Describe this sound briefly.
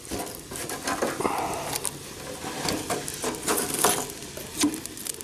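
Sticks of firewood knocking and scraping as they are stacked into a clay rocket stove's feed opening, with the fire crackling.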